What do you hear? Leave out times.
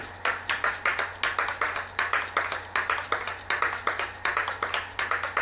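Asalato (kashaka) shaker balls swung on their cord and clacked together, giving a fast, steady run of sharp clicks in an even rhythm.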